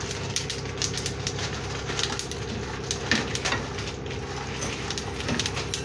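Wooden spatula stirring nuts and seeds roasting in an aluminium karahi: the pieces rattle and scrape against the metal pan in short strokes, with a few louder scrapes in the second half, over a steady hum.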